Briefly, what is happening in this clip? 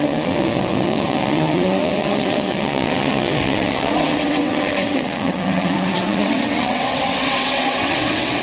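Two drift cars in a tandem run.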